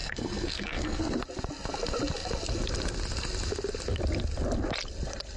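Water gurgling and churning around an underwater camera housing: a heavy low rumble throughout, with many scattered clicks and knocks.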